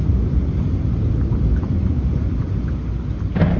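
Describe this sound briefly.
Thunder rumbling low over steady rain.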